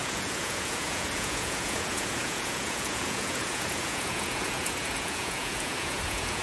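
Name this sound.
rain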